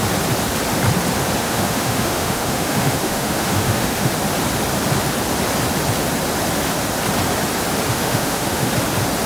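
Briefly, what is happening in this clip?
Several fountain jets splashing down into a pool: a steady, even rushing hiss of falling water that does not change.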